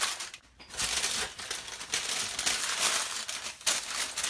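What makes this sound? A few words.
aluminium foil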